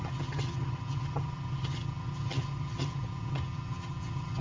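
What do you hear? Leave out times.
Scattered light clicks and knocks from the plastic housing and parts of a Stihl MS 170 chainsaw being handled and wiggled to work a part loose; the saw is not running. A steady low hum runs underneath.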